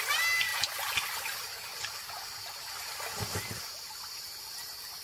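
Waterhole ambience: a wading bird gives two short arched calls near the start, over the steady trickle of shallow water, with a soft low thud about three and a half seconds in.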